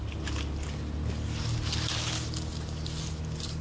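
Hands pulling and handling weeds, grass and dry stalks at ground level: rustling and crackling of leaves and stems with a few small snaps, busiest around the middle.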